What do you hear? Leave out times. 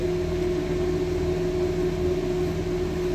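Cabin of a Mercedes-Benz O405N2 city bus: a steady hum of the engine and on-board machinery with a constant drone, no change in pitch, heard from among the seats.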